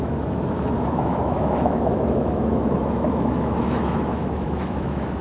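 Steady low rumble of distant traffic and airshow aircraft, swelling a little around the middle.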